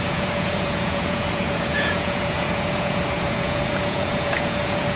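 Steady low background rumble with a faint constant hum, and a few light clicks near the end.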